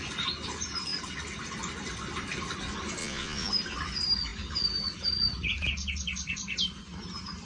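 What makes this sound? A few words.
bird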